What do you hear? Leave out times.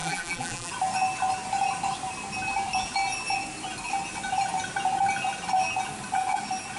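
Bells on a grazing flock of sheep, many at once, tinkling and clanking irregularly without a break.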